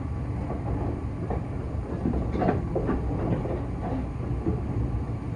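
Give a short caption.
Running noise of an E257 series 0 electric train at speed, heard inside the carriage against the window glass: a steady low rumble of wheels on rails with scattered clicks over rail joints.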